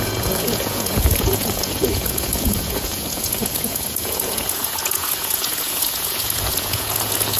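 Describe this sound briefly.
Hot oil sizzling and crackling around potato-stuffed yeast-dough pies deep-frying in a pan, a dense steady patter of small pops.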